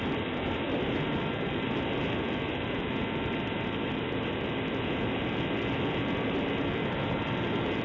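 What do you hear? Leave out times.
Motor and propeller of a foam RC plane running steadily in flight, heard through a camera on board the plane, with heavy wind rush on the microphone. The motor's pitch rises and falls slightly a few times.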